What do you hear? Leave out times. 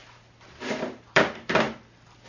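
Filled jars with metal lids being knocked down onto a tray and countertop as they are wiped and put back.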